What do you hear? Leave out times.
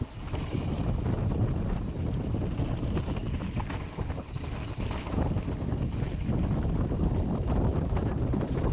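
Wind buffeting a head-mounted GoPro's microphone during a fast mountain-bike descent, over the rumble of tyres on a dirt trail and the rattle of the bike over bumps, with many short knocks.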